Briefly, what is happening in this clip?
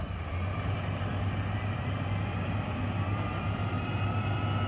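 Heavy diesel engine of road-building machinery running steadily.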